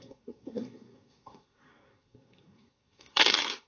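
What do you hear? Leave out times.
Hand tool handling at a workbench: light clicks and rustles as a precision screwdriver and its small bits are picked up and handled.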